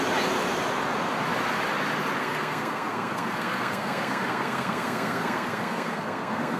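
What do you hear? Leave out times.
Steady road traffic noise: a continuous, even hiss of passing vehicles.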